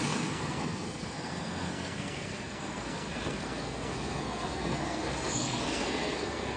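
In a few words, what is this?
vehicle engine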